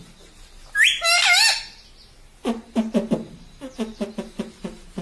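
Indian ringneck parrot vocalizing. A loud wavy call comes about a second in, then a run of short, low repeated notes, about four or five a second, fills the last three seconds.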